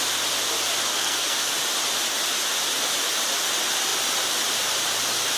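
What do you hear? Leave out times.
Tall waterfall cascading down tiers of rock: a steady, even rush of falling water.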